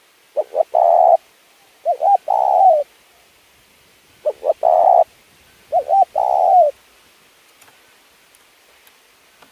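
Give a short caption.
Spotted dove cooing.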